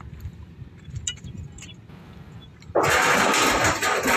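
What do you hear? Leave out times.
Handheld electric power tool run in two short bursts on the steel decking work.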